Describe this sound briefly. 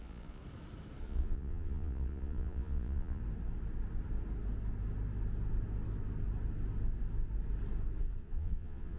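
Outdoor city street ambience.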